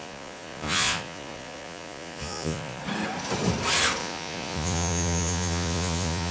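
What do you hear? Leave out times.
TCK46A slant-bed CNC lathe at work.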